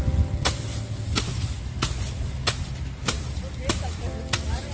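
Jumbo steel arit sickle slashing into a heap of dry rice straw: seven sharp, crisp cuts in a steady rhythm, about two-thirds of a second apart.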